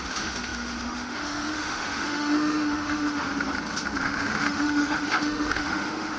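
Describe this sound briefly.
BMW E36 328i's 2.8-litre straight-six under hard acceleration from a standing start, heard inside the stripped race car's cabin. It comes in suddenly at full throttle, and its note rises and falls several times as the car is driven hard.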